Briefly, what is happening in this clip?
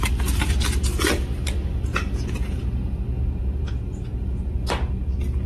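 Pokémon trading cards being handled and laid down onto stacks on a playmat: scattered light taps and flicks of card stock, over a low steady hum.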